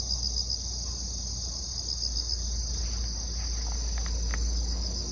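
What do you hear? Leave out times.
A steady, high-pitched insect chorus trilling.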